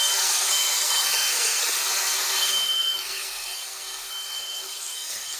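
Power drill spinning a paddle mixer through wet VersaBond mortar in a plastic bucket: a steady motor whine over the churning, scraping noise of the mortar. The sound drops a little about two and a half seconds in.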